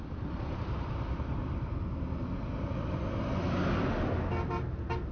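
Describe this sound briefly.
Yamaha FZ-S V3 motorcycle's single-cylinder engine running while riding, its pitch shifting a few times, with wind rushing over the microphone.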